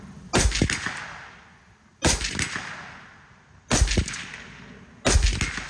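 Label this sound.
rifle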